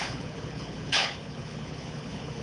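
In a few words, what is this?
room noise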